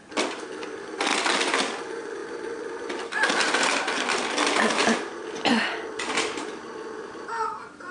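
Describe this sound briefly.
Plastic toy push lawn mower rattling and clicking as it is rolled along.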